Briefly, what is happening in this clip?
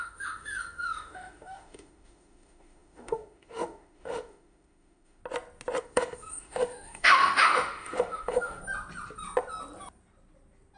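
Puppies whining and yipping in short falling squeals.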